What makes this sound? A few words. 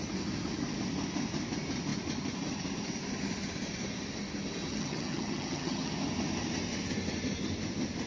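freight train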